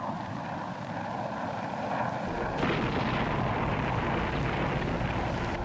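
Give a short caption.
Jet aircraft noise, a steady rushing sound without sharp impacts.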